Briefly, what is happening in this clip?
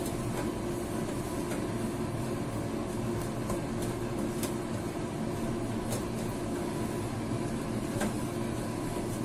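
A steady machine hum, with a few faint taps and scrapes of a wooden spatula stirring thick green pea paste in a nonstick frying pan.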